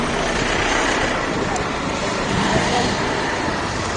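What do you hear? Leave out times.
Street traffic noise.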